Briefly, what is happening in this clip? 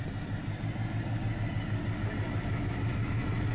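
Exposed V8 of an early-1940s Ford pickup hot rod running at low speed as the truck rolls past, a steady pulsing rumble that grows a little louder as it nears.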